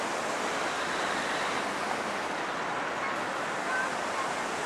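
The River Dee rushing over rocky rapids: a steady roar of white water.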